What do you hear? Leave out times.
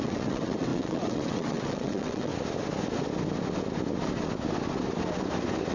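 Water jetting high out of a fire hydrant that a car has knocked off its base, a loud steady rushing spray falling back onto the wet pavement.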